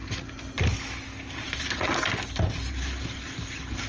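Clothes iron knocking and sliding over a paper sheet laid on a canvas panel, with paper rustling; three short knocks, the loudest a little after halfway.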